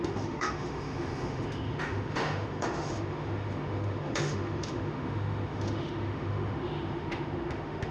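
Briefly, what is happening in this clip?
A steel ladle stirring in a steel pan of curry, with a few sharp clinks against the metal.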